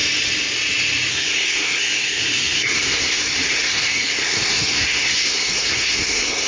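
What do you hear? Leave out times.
Sandblast gun in a blast cabinet hissing steadily as abrasive strips rust and old paint off a rusted metal plate.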